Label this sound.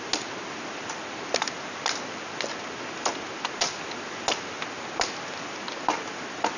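hatchet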